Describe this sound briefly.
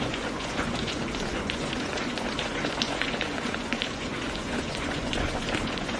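Steady rain falling.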